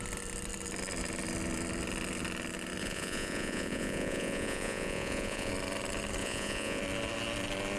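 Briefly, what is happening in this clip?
Two-stroke Yamaha motorcycle engine running on the road, heard from the rider's own bike over some wind on the microphone.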